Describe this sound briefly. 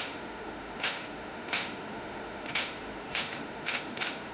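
QiYi Warrior W 3x3 speed cube being turned by hand: its plastic layers click with each turn.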